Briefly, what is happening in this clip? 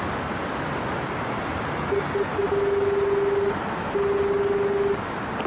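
Mobile flip phone being dialled: a few key presses, each a click with a short high beep.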